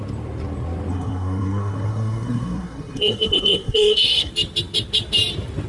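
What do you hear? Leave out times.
Auto rickshaw engine running in traffic, its pitch rising and falling as it speeds up and slows.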